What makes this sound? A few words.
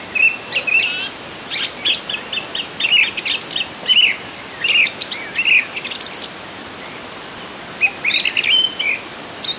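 bird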